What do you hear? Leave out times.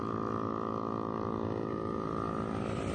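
Road traffic crossing a bridge.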